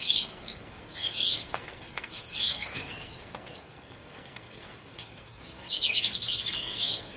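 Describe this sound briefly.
Aviary flock of cockatiels and moustached parakeets chirping and chattering in repeated bursts of high calls, busier in some spells than others.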